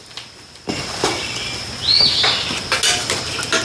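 Metal tongs clinking as lit charcoal briquettes are picked from a chimney starter and set down on concrete: a few sharp clicks, the loudest about three seconds in. A bird chirps once about two seconds in.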